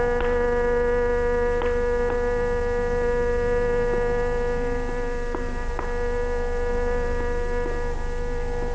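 Tanpura drone ringing steadily on its own, its strings plucked now and then, over a low electrical hum.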